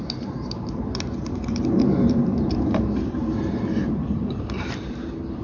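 Light clicks and scrapes of plastic and metal as the plastic interior is worked loose from a diecast toy car's body by hand, over a low rumble that gets louder about halfway through.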